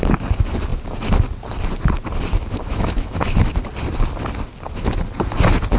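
Hiker's footsteps and trekking-pole tips knocking on wooden bog-bridge planks: an irregular series of short thuds and clicks, several a second, at a walking pace.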